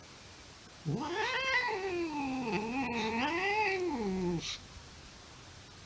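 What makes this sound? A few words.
cat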